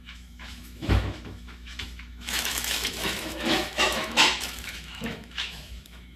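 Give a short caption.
A husky nosing through torn stuffed toys and loose stuffing on a wooden floor.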